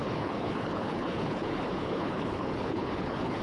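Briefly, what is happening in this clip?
River rapids rushing: a steady, even noise of fast-flowing current over rocks, loud enough to crowd out speech.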